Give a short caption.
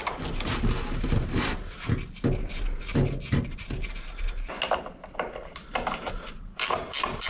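Hand ratchet wrench clicking in short irregular runs as bolts are turned.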